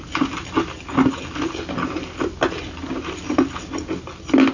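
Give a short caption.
A person chewing crunchy baked edible clay close to the microphone: a steady run of crisp crunches.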